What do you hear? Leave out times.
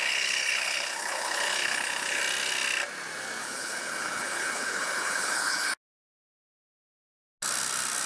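Pégas scroll saw running, its blade cutting through a thick block of wood with a steady buzzing rasp.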